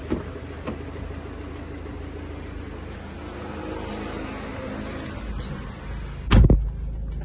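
Car door being opened, with two short clicks from the handle and latch early on, then slammed shut with a loud thump about six and a half seconds in. A steady low rumble runs underneath throughout.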